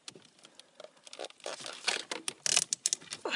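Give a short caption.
Hands handling an electrical cable and plastic wiring.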